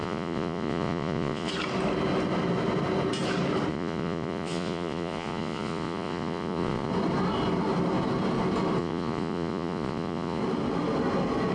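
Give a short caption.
Chicken curry boiling hard in a large aluminium kadai, a steady dense bubbling.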